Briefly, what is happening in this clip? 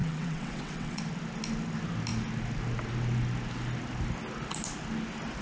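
Computer mouse clicking about half a dozen times at irregular intervals while paging through web photos, over a steady low hum.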